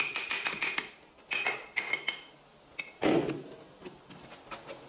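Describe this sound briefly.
Stonemason's hammer chipping the edge of a hand-held piece of natural stone to dress it.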